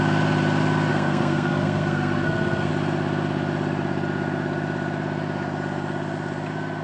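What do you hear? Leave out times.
John Deere 8200 tractor's six-cylinder diesel engine running steadily.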